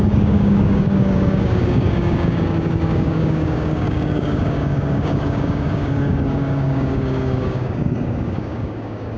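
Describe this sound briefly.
Yamaha 600cc motorcycle engine pulling away and accelerating.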